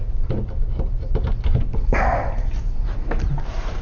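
Light scattered clicks and knocks of a power cord and plug being handled while it is plugged into a wall outlet, with a short breathy rush of noise about two seconds in, over a steady low room hum.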